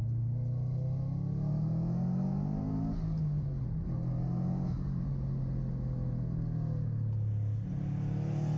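Subaru Impreza STI's turbocharged flat-four engine pulling under acceleration, heard from inside the cabin: revs climb for about three seconds, drop at an upshift, hold steady, then step up again near the end.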